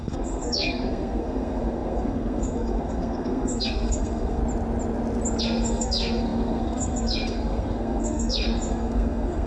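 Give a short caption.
Steel spade cutting into and scraping through forest soil.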